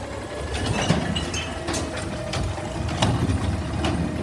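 Automated side-loading garbage truck's engine running at idle, with a steady whine and several sharp clanks.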